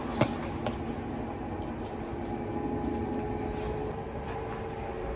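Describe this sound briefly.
A tennis rally.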